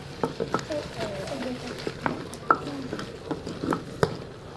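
A wooden spoon stirring food in a stone cooking pot, knocking repeatedly against the stone sides and rim, over the soft sizzle of the food.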